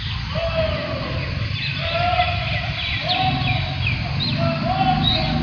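Birds calling in the background: a short mid-pitched call repeated about once a second, mixed with quick high chirps, over a low steady background rumble.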